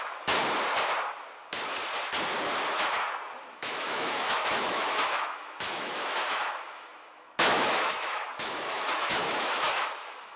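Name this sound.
gunshot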